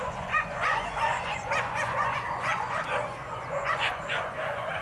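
Several hunting dogs yelping and barking, many short high calls coming one after another and overlapping.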